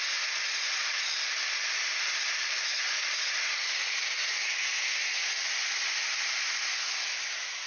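Electric angle grinder with a thin cut-off disc running steadily at full speed, a loud, even whirr with no rhythm. Near the end it fades and its pitch falls as the disc winds down.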